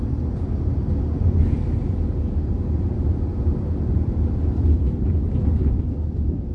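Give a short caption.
City bus heard from inside the passenger cabin: engine and running noise with a steady low rumble and a thin steady hum.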